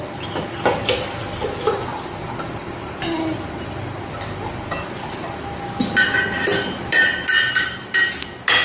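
Wine glasses clinking: a quick run of sharp, ringing taps in the last three seconds, with a few quieter clicks before.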